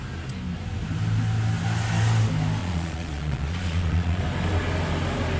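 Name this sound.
vehicle engine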